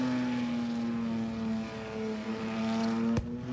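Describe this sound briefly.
A car engine held at high revs through a burnout, its rear tyres spinning, the pitch dipping and climbing back several times as the throttle is worked.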